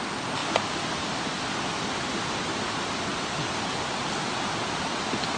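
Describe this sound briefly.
Steady rush of a fast-flowing river's rapids, with a few faint short clicks now and then.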